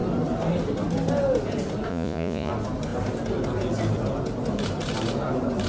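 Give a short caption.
Several people talking indistinctly at once, a steady background chatter of voices.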